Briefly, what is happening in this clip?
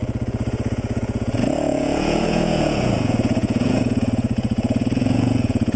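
Dirt bike engine being ridden up a rutted trail, its pitch and loudness rising and falling with the throttle.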